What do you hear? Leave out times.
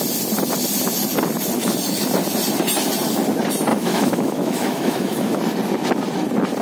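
Passenger express train coach running steadily on the track, heard from its open door: a continuous rumble of wheels on rails with irregular clicks over the track and a rush of air past the doorway.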